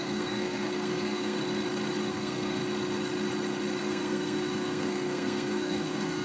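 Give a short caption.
Metal-cutting band saw running with its blade in a golf ball held in the vise jaws.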